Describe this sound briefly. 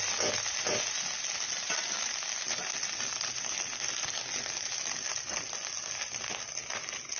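Dried fish sizzling steadily in hot oil in a steel kadhai, with a metal spatula scraping and clicking against the pan as it is stirred.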